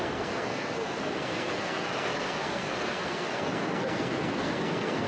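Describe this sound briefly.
Ocean surf breaking on a rocky shore: a steady rushing wash of waves.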